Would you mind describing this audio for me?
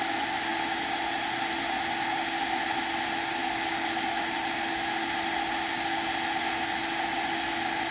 Sound effects > Other mechanisms, engines, machines
MACHPump-Samsung Galaxy Smartphone, CU Intex Quick Fill, Start, Run, Stop Nicholas Judy TDC
An Intex Quick Fill pump starting, running and stopping.
intex-quick-fill, Phone-recording, pump, run, start, stop